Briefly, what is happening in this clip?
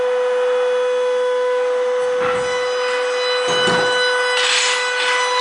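Timber parts and a long bar clamp being handled on a wooden workbench.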